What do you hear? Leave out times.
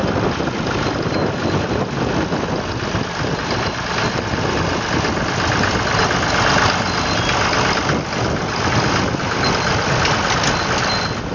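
Vintage Massey Ferguson 35 tractor's diesel engine running steadily under load while it pulls a two-furrow plough through the ground.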